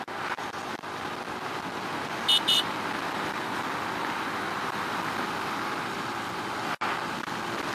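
Steady wind and road rush from a Keeway RKS 100cc motorcycle riding along a highway, with two short horn beeps about two seconds in. The sound drops out for a moment about six and a half seconds in.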